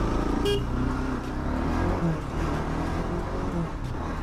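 Bajaj Pulsar NS200's single-cylinder engine running steadily as the motorcycle rides along, its pitch shifting a little midway. A short horn beep comes less than a second in.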